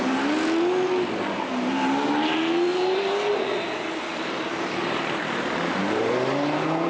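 Lamborghini Gallardo's V10 engine accelerating hard, its pitch rising through one gear, dropping at the shift and climbing again through the next. It eases off, then another run of rising revs comes near the end.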